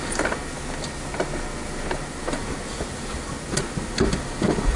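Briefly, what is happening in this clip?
Level crossing barriers lifting: scattered faint clicks.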